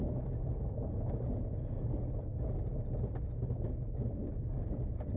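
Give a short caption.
Cessna 182 on its ground roll over a rough, hard dry-mud and grass strip, heard from inside the cockpit: a steady low engine and propeller drone under a rumble from the wheels, with many small knocks and rattles as the airplane jolts over the bumps.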